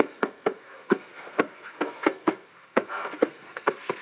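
A drum beaten in a quick, steady rhythm, about three to four strokes a second.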